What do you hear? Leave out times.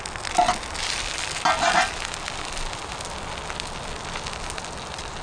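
Vegetables sizzling on a hot steel griddle plate over a wood fire, a steady hiss with small pops.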